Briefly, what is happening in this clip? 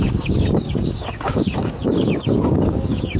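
Chickens clucking, with a dense run of short, high, quickly falling peeps throughout.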